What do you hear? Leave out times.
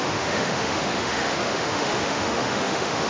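Steady rushing of river water over shoreline rocks, an even hiss with no breaks.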